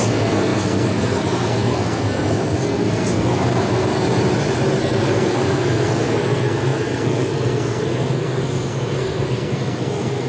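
A field of USRA limited modified dirt-track race cars running at racing speed, their V8 engines blending into a loud, steady drone.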